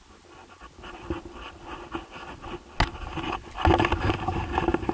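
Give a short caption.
Wind rumbling and buffeting on an action camera's microphone during a tandem paraglider's takeoff run and launch.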